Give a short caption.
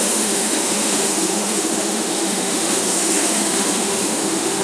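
Crushed malt pouring in a steady stream from a plastic cooler into a stainless steel brew kettle of wort, a continuous rushing hiss.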